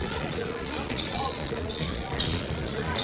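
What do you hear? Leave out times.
Many voices chattering in a school gymnasium, with sneakers squeaking on the hardwood court and a few thuds of a basketball bouncing.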